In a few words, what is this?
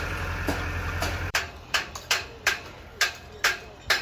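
bulldozer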